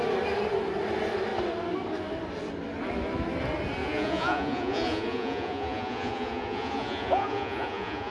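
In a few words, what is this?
race car engines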